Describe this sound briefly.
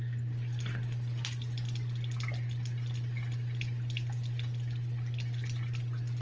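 Water running from a bathroom sink faucet into the basin.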